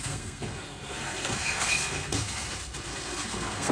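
Lego combat robots clashing: small electric motors whirring steadily under several sharp plastic knocks, the loudest just before the end.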